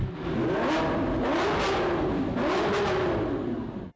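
Lamborghini Aventador V12 revving hard as it pulls away in a tunnel, its pitch rising and falling about three times.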